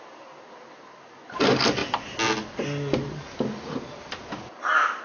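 Wooden door creaking and knocking in a string of short creaks and bumps, starting about one and a half seconds in, with one more brief creak near the end.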